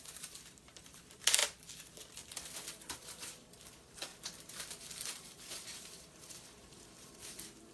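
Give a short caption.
Plastic wrapping being torn and crinkled off a Blu-ray steelbook case: irregular crackling and rustling.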